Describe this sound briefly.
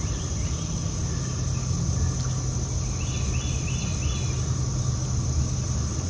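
Insects chirping steadily.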